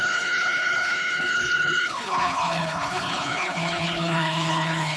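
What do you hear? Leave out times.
Router in a router table cutting the edge of a wooden panel.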